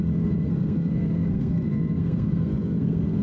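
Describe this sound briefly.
Engine and cabin noise inside a Boeing 767-300 airliner as it taxis for takeoff: a steady low hum.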